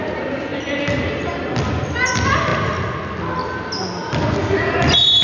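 Basketball being dribbled and bounced on a hardwood gym floor, with players' shoes squeaking and voices echoing in a large hall. A high steady tone begins about five seconds in.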